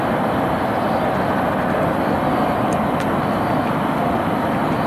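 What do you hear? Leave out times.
Steady distant urban hum: a low, even rush of far-off traffic and town noise with no single event standing out.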